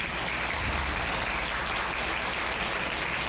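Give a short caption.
A string of firecrackers crackling densely and steadily, a fast run of small pops.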